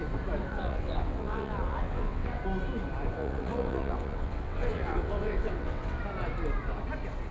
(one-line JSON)
{"title": "Taipei EXPO Park, Taiwan - Soundwalk", "date": "2014-02-10 16:48:00", "description": "Follow the footsteps, Walking through the park, Environmental sounds, Traffic Sound, Aircraft flying through, Tourist, Clammy cloudy, Binaural recordings, Zoom H4n+ Soundman OKM II", "latitude": "25.07", "longitude": "121.52", "timezone": "Asia/Taipei"}